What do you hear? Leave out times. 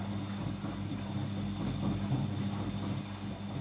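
Siemens iQ100 front-loading washing machine running in its main wash: a steady motor hum with the drum tumbling wet laundry.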